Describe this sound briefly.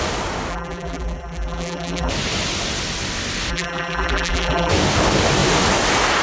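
Waves breaking on a beach of round pebbles (mongdol) and washing back through the stones with a hissing rattle.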